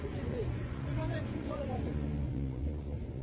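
A moving vehicle's engine and road rumble, heard from inside the vehicle, with indistinct men's voices over it.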